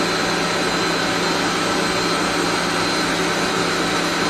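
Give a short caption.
Kenwood stand mixer's motor running steadily as its balloon whisk beats eggs and sugar into a pale, foamy génoise batter.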